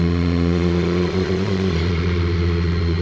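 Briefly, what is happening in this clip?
Motorcycle engine inside a parking garage.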